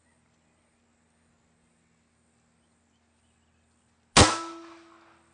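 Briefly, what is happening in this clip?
Bushbuck 45 big bore PCP air rifle's trigger breaking under a trigger pull gauge on the low power setting, at about one pound one ounce: a few faint clicks.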